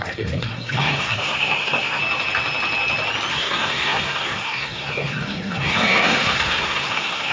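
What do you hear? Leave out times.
Corded electric drill running in several bouts, its motor whine rising and falling in pitch as it speeds up and slows down.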